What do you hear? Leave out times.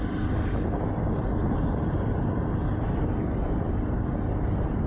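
Jet boat under way, its 4.8 L LS V8 engine running steadily with no change in speed.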